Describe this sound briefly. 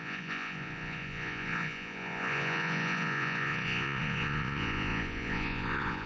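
Enduro dirt bike engine revving again and again, its pitch swinging up and down in long rises and falls.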